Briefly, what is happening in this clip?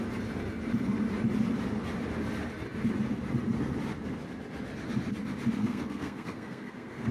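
Loaded container flatcars of a freight train rolling past: a steady rumble of steel wheels on the rails with clickety-clack. The rumble swells and fades again and again as the wagons go by.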